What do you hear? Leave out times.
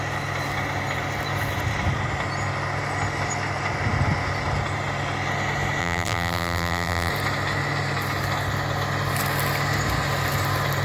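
Caterpillar D6 crawler tractor's diesel engine running steadily under load while pulling a reversible two-furrow plough, with a high steady whine over it. It grows slowly louder as the tractor draws nearer.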